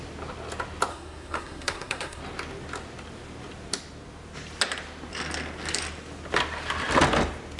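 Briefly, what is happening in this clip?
Hands working on a ventilator's casing and tube fittings.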